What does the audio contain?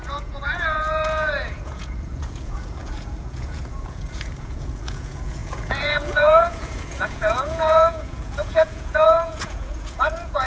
Speech > Solo speech
Man sell food say 'Nem nướng, lạc sườn nướng, xúc xích nướng, bánh quai chèo, bánh quặn, bánh lỗ tai heo, bánh con nuôi, bánh lộn xộn, kẹo mè, kẹo dâu lê cô bác ơi!'. Record use iPhone 7 Plus smart phone 2025.12.02 12:35
man, food, business, male, sell, viet, voice